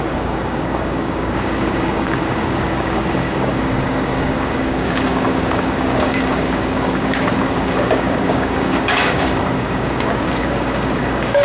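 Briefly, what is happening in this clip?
Kitchen noise of big boiling stockpots under scattered clinks and knocks of metal utensils against pots.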